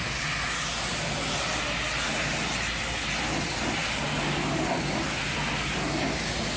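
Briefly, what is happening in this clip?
High-pressure hot-water jet hissing steadily as it sprays against the minibus's painted metal side and windows.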